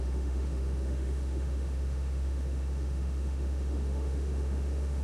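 Car's engine and road noise heard from inside the cabin while driving, a steady low drone that neither rises nor falls.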